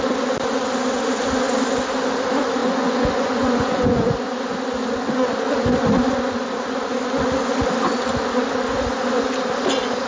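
Loud, steady buzzing hum of a mass of honey bees flying around an open hive, from a disturbed, defensive colony that is stinging. Scattered brief low thumps sound under the hum.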